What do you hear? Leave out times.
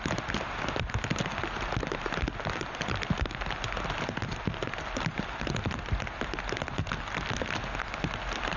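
Steady rain falling, with many sharp, close drop hits pattering on the plastic bag that covers the microphone.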